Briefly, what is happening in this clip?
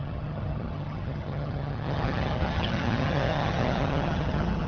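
Busy city street: traffic going by, mixed with the steady rumble of inline skate wheels rolling over paving stones.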